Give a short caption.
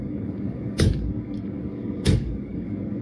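Steel hammer striking the top die of a guillotine fuller to fuller a red-hot bar: a couple of single blows.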